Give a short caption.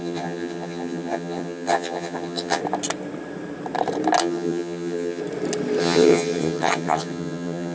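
Irregular small clicks and taps of the plastic shell and circuit-board parts of a Microsoft Wireless Mobile Mouse 3500 being handled and fitted back together, with a micro screwdriver working the parts.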